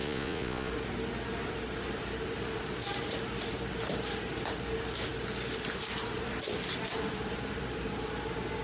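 A few sharp clicks and knocks in the middle of the stretch, two about half a second apart and then two more a couple of seconds later, as painting tools and paint containers are handled, over a steady room hum with a faint steady tone.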